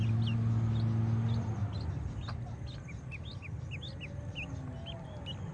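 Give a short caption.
Ducklings peeping.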